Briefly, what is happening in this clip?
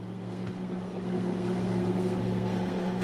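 Stick (rod) arc welding of a steel joint.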